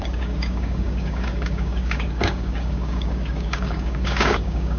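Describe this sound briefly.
Soft, scattered taps and short rustles of food being handled on a plate: sausage slices set down and shredded cheese shaken from a plastic bag. A low steady hum runs underneath.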